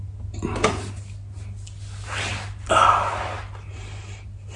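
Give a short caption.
A man's audible breathing: a few breathy exhales.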